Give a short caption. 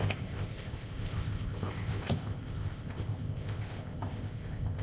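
Hands rummaging through a bag of yarn skeins: soft rustling with a few light clicks and taps, over a steady low hum.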